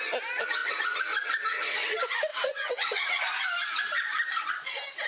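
People laughing.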